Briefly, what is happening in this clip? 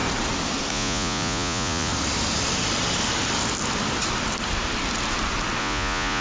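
Batter sizzling in hot iron fish-shaped bungeoppang molds.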